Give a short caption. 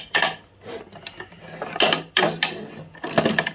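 Plastic toy screwdriver turning plastic bolts in a toy loader's wheel hubs: irregular clicking and scraping of plastic on plastic.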